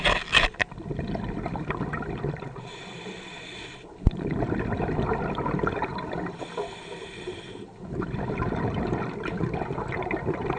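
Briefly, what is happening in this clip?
Scuba diver breathing through a regulator.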